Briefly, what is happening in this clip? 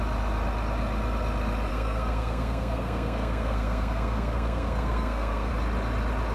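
Heavy construction vehicle's diesel engine running steadily. The deep, even engine note holds without a change in speed and with no sharp knocks.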